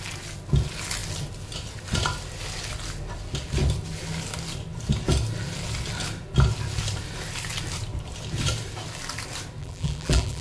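A bare hand mixing and squeezing shredded-chicken shami kabab batter in a metal pot, with irregular knocks every second or two as the hand bumps the pot, a few louder ones near the end.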